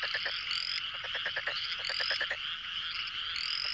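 Chorus of calling frogs: short rapid pulsed trills again and again, a high rising whistled note about every second and a half, over a steady high-pitched chorus. It starts abruptly.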